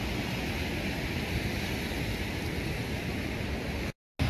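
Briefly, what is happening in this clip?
Ocean surf breaking and washing over a sandstone rock shelf, a steady rushing wash, with wind on the microphone.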